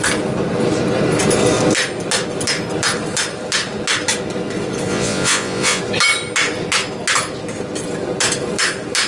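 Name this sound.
hammer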